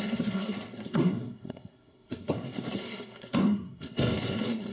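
Sewing machine stitching in short runs while topstitching fabric, stopping briefly about two seconds in and again near four seconds, with a few sharp clicks along the way.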